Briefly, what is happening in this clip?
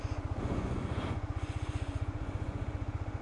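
Yamaha MT-15's single-cylinder engine running at low speed as the motorcycle picks its way along a rough, rocky dirt trail.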